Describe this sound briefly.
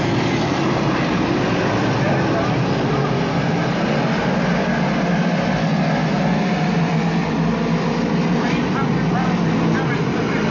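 A pack of 358 modified dirt track race cars running at racing speed, their V8 engines making a loud, continuous drone that rises and falls as the cars pass.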